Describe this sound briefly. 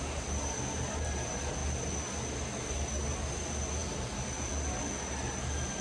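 Insects trilling in one steady high continuous tone, over a low rumble.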